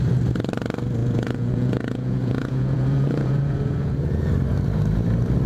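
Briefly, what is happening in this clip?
Motorcycle engine running while riding in town.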